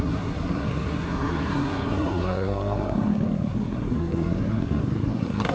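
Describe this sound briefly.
Engines of a group of gas dirt bikes and motorcycles running close by in a steady low rumble.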